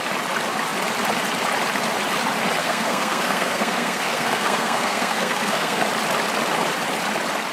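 Shallow trout-creek riffle: water running over rocks in a steady rush, beginning to fade out near the end.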